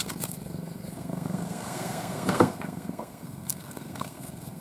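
Domestic cat purring, a steady pulsing low hum, while a hand and cloth rub over its fur with soft rustles. A short louder sound comes about halfway through.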